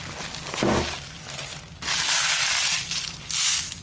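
A plastic packaging pouch being handled and crinkled. There is a sharp knock about a second in, then a loud crinkling rustle lasting about a second, and a shorter rustle near the end.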